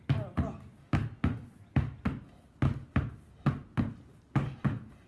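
Two basketballs dribbled hard on concrete, bouncing in quick pairs that repeat a little under once a second.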